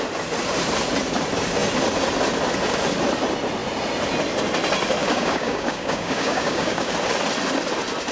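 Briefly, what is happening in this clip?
CSX freight train's boxcars rolling past close by, steel wheels clattering in a regular clickety-clack over the rail joints along with a steady rumble.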